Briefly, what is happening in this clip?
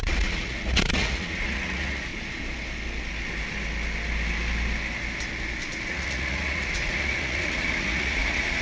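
Mercedes-Benz O 405 N city bus idling at a stop.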